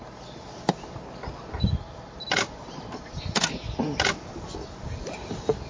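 Camera shutter clicks, about four sharp clicks spread over a few seconds, some in quick pairs, over a quiet outdoor background.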